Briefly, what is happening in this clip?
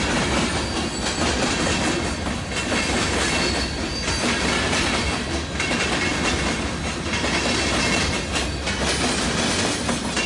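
Loaded freight train hopper cars rolling past a grade crossing: a steady rumble and rail roar with repeated clacks of wheels over rail joints.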